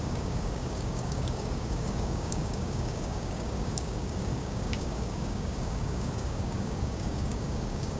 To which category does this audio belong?
Soundscapes > Nature